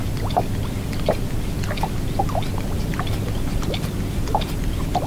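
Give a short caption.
Water lapping and ticking against the hull of a fishing boat on calm water: scattered small clicks and plops over a steady low hum.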